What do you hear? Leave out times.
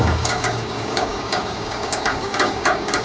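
Walnut log being winched onto a logging trailer's loading arch.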